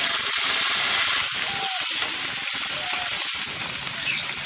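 Climbing perch coated in turmeric and chili marinade sizzling loudly as they fry in hot oil in an iron pan. The sizzle is dense and steady, easing a little over the seconds.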